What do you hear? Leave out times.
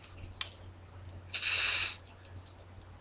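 Paper cue cards and a cardboard product box handled close to a webcam microphone: scattered clicks, taps and rustles.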